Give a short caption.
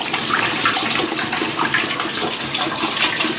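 Milk pouring in a stream from a carton into a cooking pot, splashing steadily.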